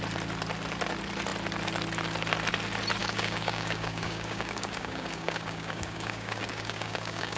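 Light rain falling, a steady patter of many small drops.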